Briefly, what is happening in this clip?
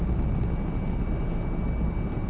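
Running noise of a 500 Series Shinkansen heard from inside the passenger car at speed: a steady, loud rumble with hiss.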